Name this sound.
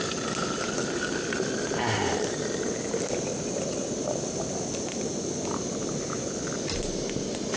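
water pouring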